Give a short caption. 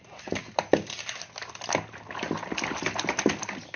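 Plastic toy dinosaurs and ice being handled in a plastic tub.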